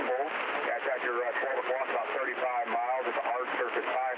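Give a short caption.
Voices over an aviation radio (ATC frequency), narrow and tinny and unintelligible.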